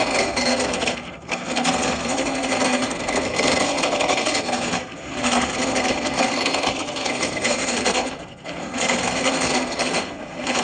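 A bowl gouge shear-scraping the inside wall of a spinning red cedar vase on a wood lathe: a steady scraping hiss of the tool edge on the wood, in long passes broken by brief pauses about every 3 to 4 seconds. A sharp click sounds at the very end.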